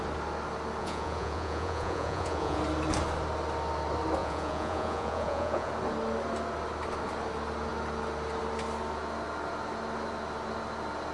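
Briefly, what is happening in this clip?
Tigercat 1075B forwarder's diesel engine and hydraulic crane running steadily, heard inside the closed cab as the crane swings.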